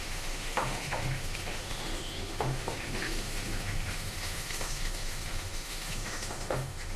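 Batter-coated chicken wings deep-frying in hot oil in a wok: a steady sizzle and crackle. A few brief knocks of a wooden spatula against the pan come through it as fried pieces are lifted out.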